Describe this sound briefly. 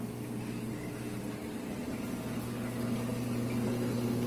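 Reef aquarium equipment running.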